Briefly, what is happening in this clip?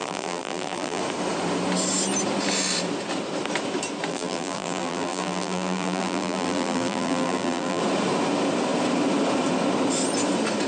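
A car being driven, heard from inside the cabin.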